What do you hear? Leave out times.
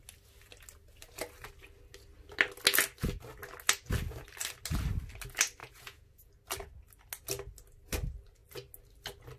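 Glossy slime being stretched, folded and kneaded by hand, giving sticky crackling and popping clicks.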